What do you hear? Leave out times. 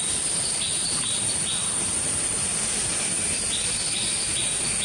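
Tropical forest ambience: a steady high-pitched insect drone.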